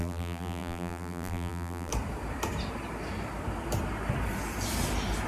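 Scattered, faint clicks of a 2020 13-inch MacBook Pro's keyboard and trackpad being tapped, a few separate clicks over low room tone.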